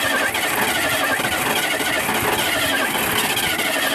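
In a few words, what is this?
engine starter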